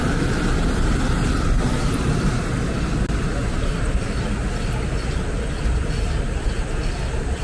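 Wind rumbling on the microphone and tyre noise from a bicycle ride. A faint higher hiss fades out about two and a half seconds in.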